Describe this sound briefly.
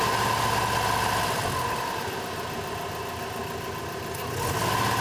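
Turbocharged 2.5 L Subaru flat-four in a 2002 WRX running while driving, heard close up from inside the engine bay.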